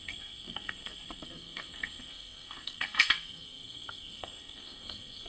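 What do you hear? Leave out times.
Night insects chirring: a steady, high-pitched trill.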